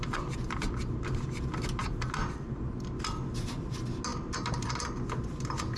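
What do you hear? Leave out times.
Phillips screwdriver tightening a CPU cooler's mounting screws into the motherboard: a run of quick, irregular small clicks and ticks.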